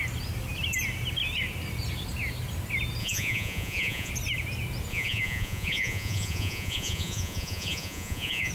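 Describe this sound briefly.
A continuous chorus of many small birds chirping, in short, rapid, high calls, over a steady low hum.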